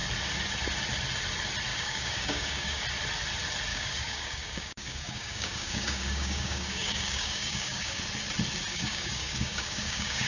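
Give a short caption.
Beef steaks and an onion slice sizzling as they fry in hot oil in a pan: a steady hiss with scattered small crackles and pops.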